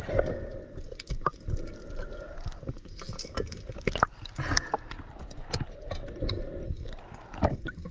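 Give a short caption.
Underwater camera audio: a muffled low rumble with many irregular clicks and knocks as a diver handles a speared perch on the spear shaft.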